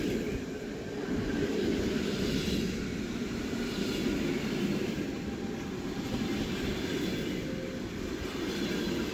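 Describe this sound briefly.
A long passenger train of Intercity coaches passing at speed close by. There is a continuous loud rumble of wheels on rail with rapid clickety-clack over the joints.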